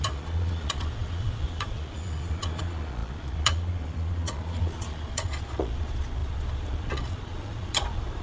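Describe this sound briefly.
Bacon slices frying on a nonstick grill pan.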